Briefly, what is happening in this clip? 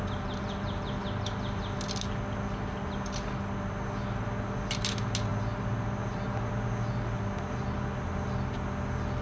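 A steady low mechanical hum, with birds chirping over it.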